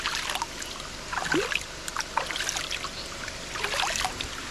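Water running and splashing: a steady rush with many short, sharp splashes over it.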